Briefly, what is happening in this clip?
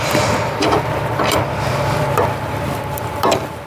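Metal clamp and wooden guide board being fitted to a cedar log.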